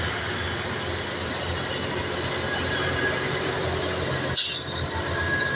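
Heavy tanker truck on a steep grade: a steady low engine drone with a thin squeal now and then, broken by a short sharp hiss about two-thirds of the way through.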